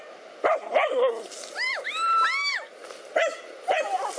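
Dogs barking in short single barks, with a quick run of high, arching yelps about two seconds in.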